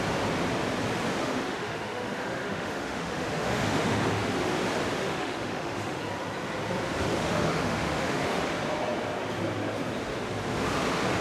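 Wave-pool water surging and breaking in big artificial waves, a steady rush of water that swells and eases about every three to four seconds.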